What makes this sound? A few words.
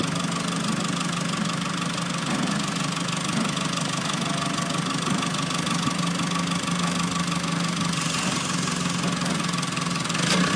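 street sweeper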